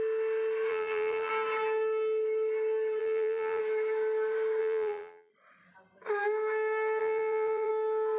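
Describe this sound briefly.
Conch shell (shankh) blown in ritual.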